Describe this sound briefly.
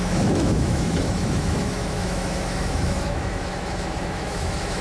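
Diesel engines of a wheel loader and a dump truck running.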